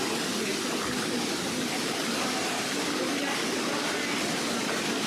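Steady rushing of the Alcantara river's water.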